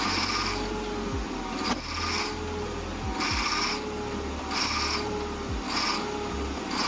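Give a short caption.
Large diesel generator engine running rough while belching heavy smoke.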